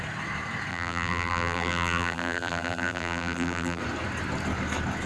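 Engine of a steel-drum road roller running steadily while compacting fresh asphalt.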